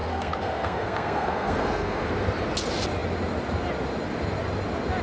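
Steady stadium crowd ambience from a cricket ground: a low, even murmur of spectators with a brief hiss about two and a half seconds in.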